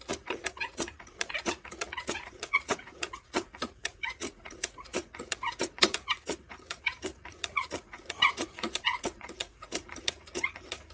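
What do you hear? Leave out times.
Hand-cranked fur sewing machine stitching a leather strip: quick, regular clicking of its needle and looper mechanism.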